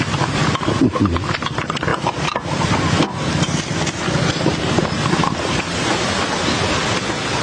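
Close-miked eating sounds: crunchy chewing of spicy papaya salad, dense with small crackles and clicks, with a metal pick scraping inside a snail shell as the meat is worked out.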